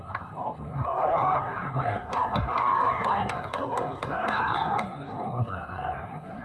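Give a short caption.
Shouts and calls from players and people at a high school soccer game, loud and high-pitched with no words made out.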